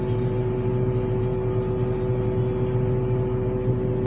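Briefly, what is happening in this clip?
Heavy diesel engines of dump trucks and wheel loaders running steadily: a constant low hum with a steady whine over it, broken by a few short knocks.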